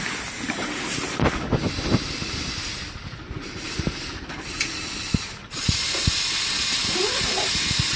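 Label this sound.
LEGO motors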